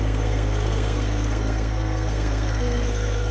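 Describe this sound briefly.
Compact tractor engine running steadily under load, driving a rear-mounted John Deere rototiller that churns through a pile of potting soil.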